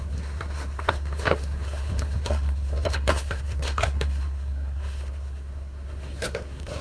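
Soft paper rustling and scattered light clicks as transfer paper is wrapped around a mug and smoothed down by hand, over a steady low hum.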